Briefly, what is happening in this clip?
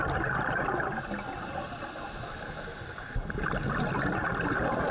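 Scuba diver breathing through a regulator underwater.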